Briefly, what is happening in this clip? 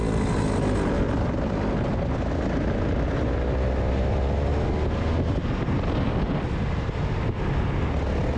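Two-stroke kart engine running hard on the track, its pitch rising and falling over and over as the throttle opens on the straights and lifts for the corners.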